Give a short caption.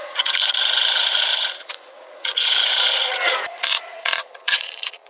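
Hand woodworking tools on softwood.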